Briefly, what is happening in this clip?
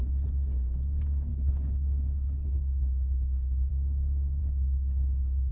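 Jeep engine running at low crawling speed, heard from inside the cabin.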